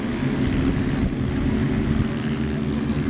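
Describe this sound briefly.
Polaris RZR side-by-side engines idling steadily.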